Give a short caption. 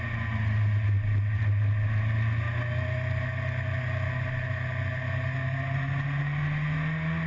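BMW S1000RR inline-four engine heard from on board at track speed. Its note sweeps down and back up several times as the bike brakes and accelerates through the corners, over a steady rush of noise.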